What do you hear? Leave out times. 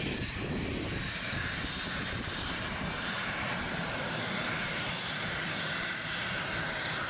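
Boeing C-17A Globemaster III's four Pratt & Whitney F117 turbofans running at takeoff power as the aircraft accelerates down the runway and rotates.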